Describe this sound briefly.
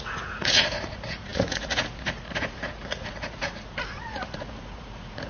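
Young kittens in a cardboard box.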